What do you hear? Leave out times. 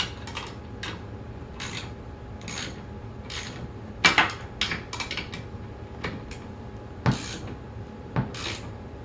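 Hand tool working on the axle bolt of a wheelchair caster wheel in its fork.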